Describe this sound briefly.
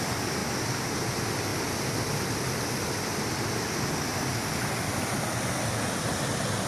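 Small river waterfall: muddy water pouring over a low rock ledge into a pool, a steady rushing noise.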